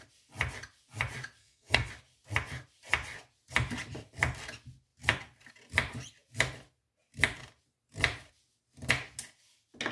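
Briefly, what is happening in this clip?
A knife chopping raw pumpkin into cubes on a wooden cutting board.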